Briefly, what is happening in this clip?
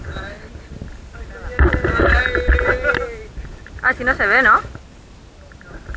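Men's voices shouting in the open air.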